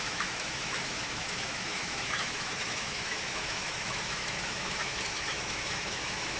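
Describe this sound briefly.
Heavy downpour with hail: a steady, dense hiss of falling water, with scattered sharp ticks of hailstones striking.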